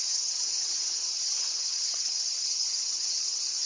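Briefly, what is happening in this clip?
Steady high-pitched drone of a summer insect chorus, an even buzz that does not change.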